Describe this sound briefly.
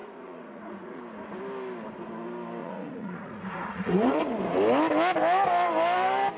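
Porsche 911 GT3 rally cars' flat-six engines revving hard as they pass, the pitch climbing and dropping back again and again with the gear changes.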